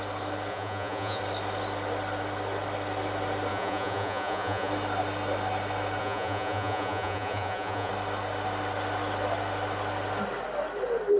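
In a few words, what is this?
lathe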